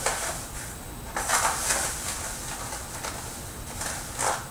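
Sugar being spooned out of a bag into a mixing bowl of dry ingredients: a few short gritty scrapes and rustles of the bag and spoon, over a steady background hiss.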